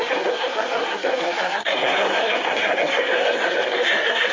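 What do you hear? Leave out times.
Garden-scale model train running along its track: a steady mechanical whirring and rattling.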